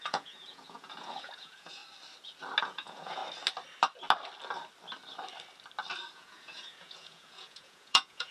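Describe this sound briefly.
Metal utensils and cookware clinking and scraping against pots and dishes at an irregular pace, with a few sharper clanks.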